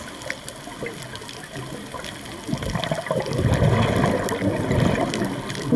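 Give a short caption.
Scuba diver breathing through a regulator underwater.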